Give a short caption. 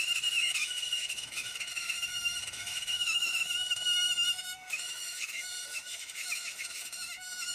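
Handheld electric rotary carving tool whining steadily at high speed as its bit grinds into ngọc am wood.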